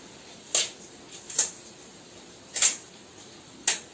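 Fresh taioba leaves (Xanthosoma sagittifolium) being torn apart by hand, five short crisp snaps about a second apart.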